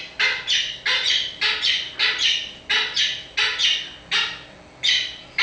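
Peregrine falcon courtship vocalizations: a string of short, repeated calls, about three a second, spacing out toward the end.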